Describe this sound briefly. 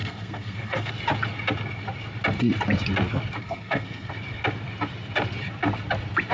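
Scattered light knocks and clicks from a fishing handline being pulled in over the wooden side of an outrigger boat, with a faint steady low hum underneath.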